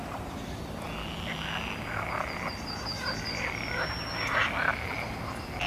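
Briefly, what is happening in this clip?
Sparse high chirps and clicks.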